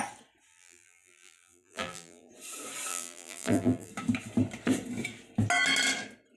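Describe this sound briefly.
Stainless steel kitchen utensils clanking and clattering as they are handled and set down.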